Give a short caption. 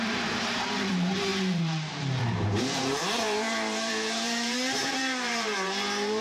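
Rally cars at full throttle on a stage, engines revving up and falling back through gear changes as they go by, with tyre and gravel noise.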